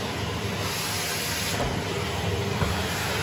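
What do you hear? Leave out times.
Upright vacuum cleaner running through its hose and crevice tool, a steady suction hiss.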